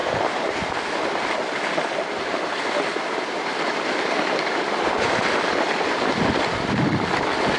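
Sled runners scraping steadily over packed snow on a fast downhill run, with wind buffeting the microphone in gusts in the second half.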